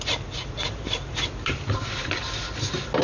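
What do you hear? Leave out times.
Whole snakehead fish scrubbed by hand with salt in a stainless steel bowl to clean it.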